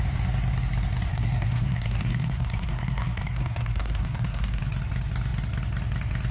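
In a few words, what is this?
motorcycle engine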